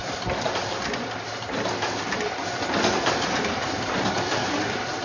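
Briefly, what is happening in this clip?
Automatic face-mask making machines running: rapid, continuous mechanical clicking and clattering from the moving stations over a steady hum and a faint high whine.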